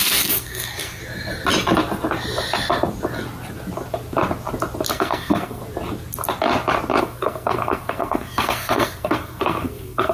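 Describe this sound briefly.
Fluffy slime being squeezed and kneaded by hand in a plastic bowl, making an irregular run of wet squishes, crackles and small pops.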